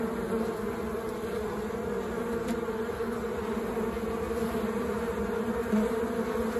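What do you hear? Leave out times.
Honeybees humming steadily at the hive entrance as many foragers fly in, land and take off: a busy entrance during a pollen flow.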